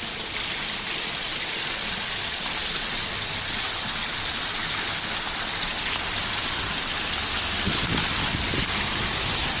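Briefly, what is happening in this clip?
Steady rushing hiss of water running over the street into a storm drain newly cleared of a leaf blockage.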